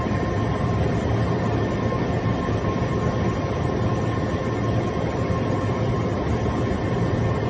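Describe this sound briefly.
Hydraulic metal-chip briquetting press running, with a steady hum from its electric motor and hydraulic pump.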